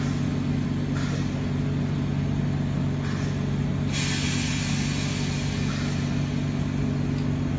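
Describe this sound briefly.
Oxygen-fed ozone generator setup running with a steady low machine hum, and long stretches of hissing that come and go.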